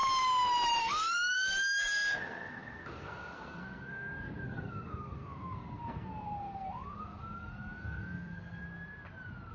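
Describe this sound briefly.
Emergency vehicle siren wailing.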